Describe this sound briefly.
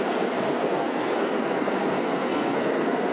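R46 A express subway train running through the station on the express track without stopping: a steady, loud rumble and rattle of steel wheels on the rails, with a few clacks along the way.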